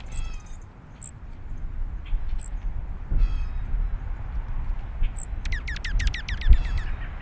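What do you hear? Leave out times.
Dark-eyed juncos calling: scattered thin, high chip notes.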